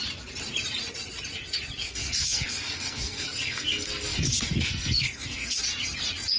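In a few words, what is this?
birds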